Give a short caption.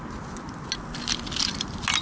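Thin sheets of ice cracking and clinking as gloved hands break them off the twigs of an ice-coated sapling.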